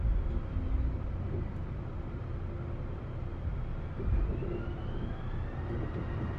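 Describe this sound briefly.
Port Liner automated guideway train running on its rubber tyres, heard from inside the car.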